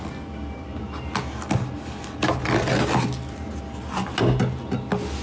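A large knife slitting the packing tape on a cardboard box and the flaps being pulled open: scraping and rustling of cardboard with a few sharp knocks, the loudest just past halfway.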